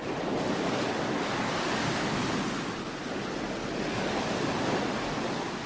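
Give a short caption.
Ocean surf.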